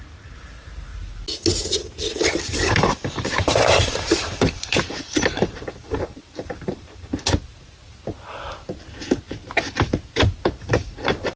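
Hands working a fabric-taped wiring harness and plastic parts under a car dashboard: scattered clicks, light knocks and rustling, thickest about four seconds in and in a quick run of clicks near the end, then cutting off suddenly.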